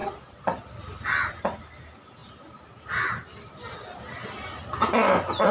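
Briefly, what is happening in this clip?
Rooster held in the arms giving a series of short calls and clucks.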